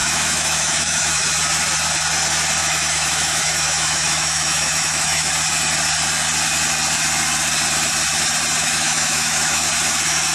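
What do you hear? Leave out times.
TimberKing 2000 band sawmill running steadily, its engine under load and the band blade cutting through a stack of Elaeocarpus grandis (blue quandong) boards, with no break in the sound.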